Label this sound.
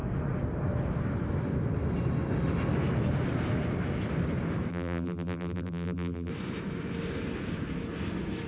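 jet airliner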